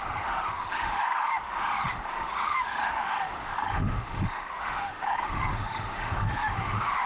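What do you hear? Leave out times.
A large flock of sandhill cranes calling continuously, many rolling, bugling calls overlapping into a dense chorus.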